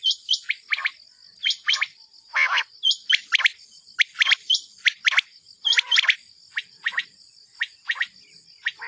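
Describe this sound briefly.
Common quail calling over and over.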